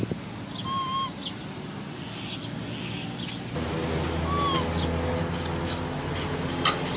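Outdoor ambience with short bird chirps now and then. About three and a half seconds in, a low steady motor hum sets in and becomes the loudest sound.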